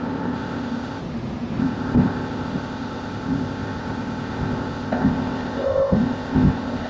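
Steady low rumble on a tour boat under the Rhine Falls: the boat's motor and the roar of the falling and churning water.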